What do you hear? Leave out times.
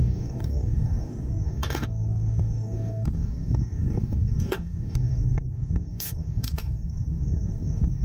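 Camp cooking sounds over a low steady rumble.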